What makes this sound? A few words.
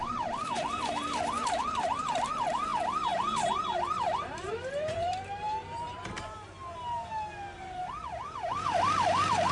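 siren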